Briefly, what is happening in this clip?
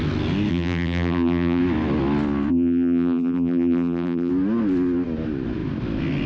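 Several motocross motorcycles racing together, their engines revving up and dropping back over and over as they shift through gears and brake into turns.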